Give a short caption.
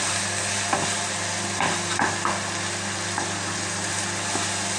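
Chopped onion, garlic and ginger sizzling in hot oil in a non-stick saucepan while a wooden spoon stirs them, knocking against the pan now and then.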